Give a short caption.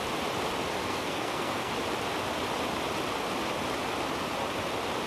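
Shallow trout stream rushing over a rocky riffle: a steady, loud wash of water.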